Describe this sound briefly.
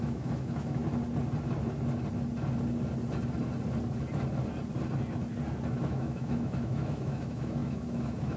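Sweed PCR1034 scrap prechopper running steadily while chopping scrap shotgun shells: a constant low hum with a continuous dense clatter.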